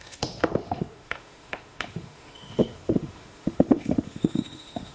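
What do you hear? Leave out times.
Capuchin monkey pounding with a hand-held stone against stones on a log: irregular sharp knocks.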